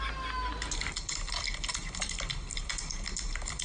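A kitten's single short mew, falling slightly in pitch. From about a second in come quick, irregular clicks of kittens chewing chunks of raw meat.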